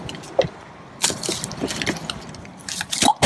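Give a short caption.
Handling noises: clicks from a car door handle and latch as the door is opened.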